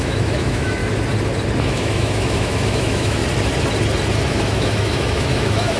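Intercity bus's diesel engine idling steadily, a constant low hum heard from inside the passenger cabin while the coach stands parked.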